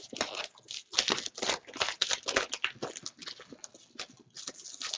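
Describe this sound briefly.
Plastic wrapping being torn off a small cardboard trading-card box.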